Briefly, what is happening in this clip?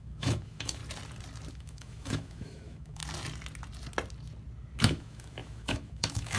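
Thick pink slime mixed with small beads being kneaded, stretched and pulled apart by hand: irregular crackling, tearing and sharp pops.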